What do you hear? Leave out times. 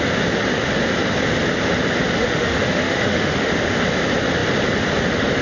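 Barron Falls in full flood: a huge volume of floodwater pouring over the falls and crashing onto the rocks below, a loud, steady rush of water.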